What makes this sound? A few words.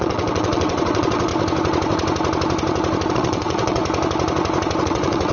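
diesel engine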